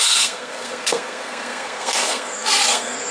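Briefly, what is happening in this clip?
Cordless drill driving screws into a pine shelf frame.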